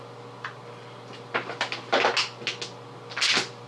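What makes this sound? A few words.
cream pie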